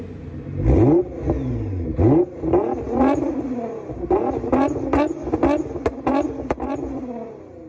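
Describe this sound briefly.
2014 Nissan GT-R twin-turbo V6 through an HKS Legamax titanium cat-back exhaust with catless downpipes. It opens with the car passing and fading away.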